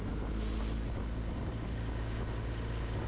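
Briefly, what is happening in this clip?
Motorcycle engine heard onboard while riding, its note climbing and dropping back several times with the throttle, over wind rush.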